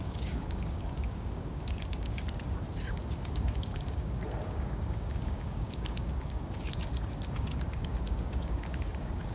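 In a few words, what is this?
songbird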